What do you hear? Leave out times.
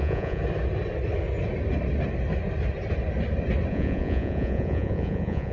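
Freight train tank cars and open hopper cars rolling past close by: the steady noise of steel wheels running on the rails, with a few faint clicks.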